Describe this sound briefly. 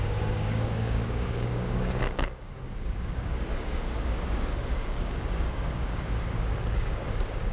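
Road traffic.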